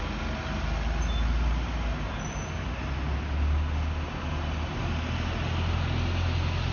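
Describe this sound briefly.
Busy street traffic.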